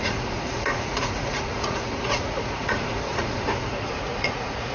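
Spatula stirring onions in a metal pot, knocking against the pot a few times over a faint sizzle of onions sautéing in oil.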